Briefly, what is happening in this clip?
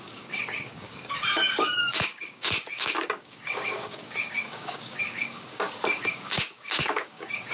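Pneumatic nail gun firing into pallet-wood slats.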